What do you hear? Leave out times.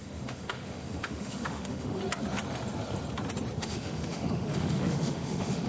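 Horse-drawn narrow-gauge rail wagon passing close by: hoof clops and sharp clicks over a rumble of iron wheels on the rails, growing louder as it goes past.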